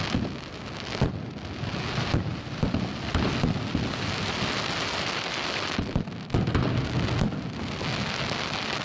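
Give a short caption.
Fireworks display.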